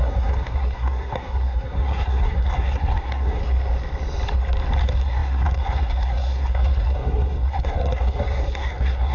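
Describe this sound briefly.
Steady low rumble of wind and tyres from a camera riding on a bicycle along a dirt forest trail, with scattered rattles and clicks from the bike over bumps.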